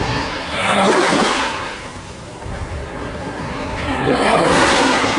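Small waves washing up onto a sandy, pebbly beach: two swells of surf hiss, one about a second in and another near the end, each rising and dying away.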